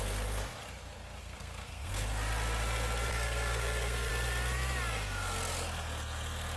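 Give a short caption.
Homemade tractor's engine revving hard and holding high revs under load as it tries to drive out of a muddy, stony stream bed, easing off and revving up again several times. A higher whine rises and falls with the revs.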